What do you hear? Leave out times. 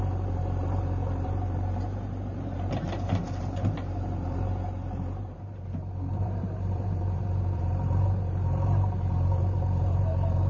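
John Deere tractor's diesel engine running steadily, with the backhoe loader's diesel also running.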